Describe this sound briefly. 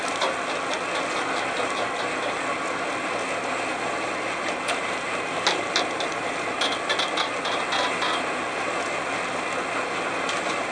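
Steady running of a salmon seiner's engine and deck machinery.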